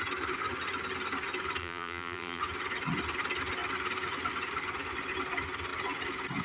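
Farm tractor diesel engines running steadily under load, hauling a heavy sugarcane trolley. Two short thumps stand out, one about halfway and one near the end.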